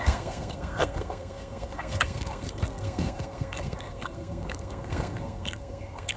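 Close-up eating sounds: chewing and mouth noises, with scattered soft clicks and rustles from fingers mixing rice and picking food on the plates, over a faint steady hum.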